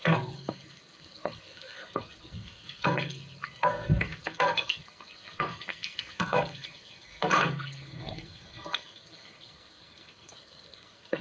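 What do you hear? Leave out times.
Float bake frying in hot oil in a pan, with a faint steady sizzle.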